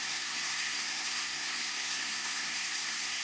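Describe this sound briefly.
Vertical band saw running steadily while wood slabs and logs are fed through the blade: a constant hiss with a steady high whine.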